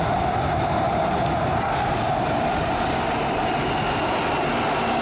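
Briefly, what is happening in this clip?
CPTM Série 8500 electric multiple unit arriving alongside the platform, with steady running noise and a high whine that slowly falls in pitch as the train slows.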